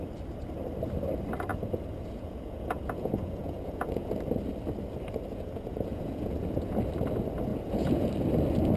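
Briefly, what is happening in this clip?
SUV driving over rough off-road ground: low rumble of engine and tyres, with frequent short knocks and rattles from the body.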